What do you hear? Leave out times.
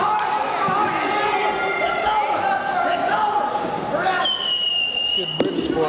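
Spectators and coaches shouting over a high school wrestling bout.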